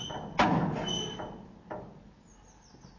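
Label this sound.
baler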